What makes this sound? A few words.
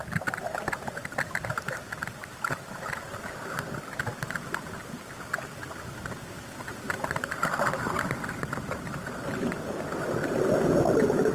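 water sloshing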